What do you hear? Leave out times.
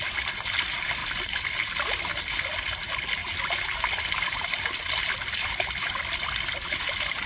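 Shallow stream water trickling and babbling over a pebble bed, a steady, even flow with a low rumble beneath.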